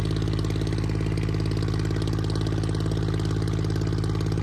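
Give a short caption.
Water taxi's engine running steadily while the boat is underway.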